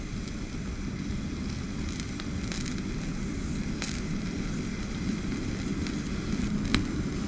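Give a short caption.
Crisp deep-fried fish being bitten and chewed.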